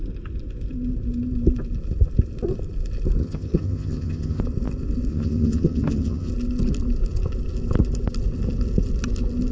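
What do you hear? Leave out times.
Underwater ambience over a coral reef: a steady low rumble of water noise, scattered with many sharp clicks and crackles.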